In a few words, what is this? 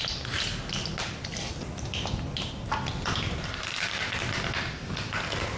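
frying oil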